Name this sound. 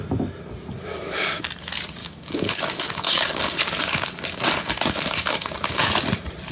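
pack wrapper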